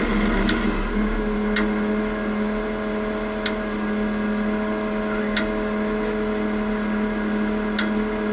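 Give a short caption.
Heavy truck diesel engine idling steadily, with a few sharp clicks at irregular intervals.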